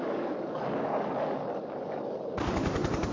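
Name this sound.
helicopter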